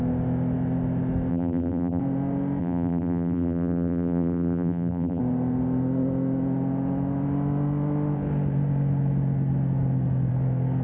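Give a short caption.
Triumph Trident 660's three-cylinder engine through a Blackwidow 200mm aftermarket exhaust. It runs steadily at low revs.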